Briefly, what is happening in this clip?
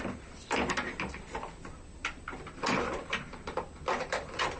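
Hard plastic toy airplane parts clicking and knocking as they are handled and fitted together.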